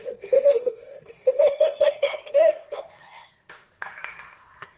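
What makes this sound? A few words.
child laughing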